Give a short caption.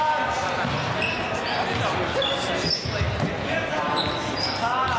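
Players calling and shouting to each other across an echoing gymnasium during a handball game, with a ball bouncing and thudding on the hardwood floor and short high sneaker squeaks.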